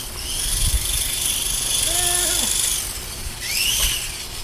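RC helicopter's motor and rotors whining steadily in flight, the whine stopping about three seconds in. Near the end the motor whine briefly rises and then falls as the helicopter comes down on the grass.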